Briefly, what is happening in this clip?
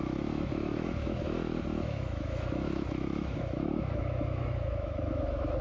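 Yamaha off-road motorcycle engine being ridden hard, the revs constantly rising and falling with the throttle, with clatter over rough ground.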